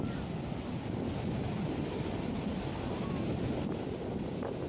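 Sea surf breaking and washing up a sandy beach, a steady roar, with wind buffeting the microphone.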